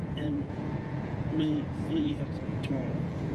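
Steady interior running noise of a GWR Class 802 train at speed, a low rumble throughout. Snatches of passengers' voices come and go over it.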